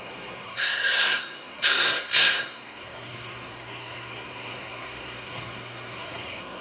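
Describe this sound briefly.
Stihl USG electric chainsaw sharpener's grinding wheel running steadily, brought down onto the chain's cutter teeth in short, high-pitched grinding strokes.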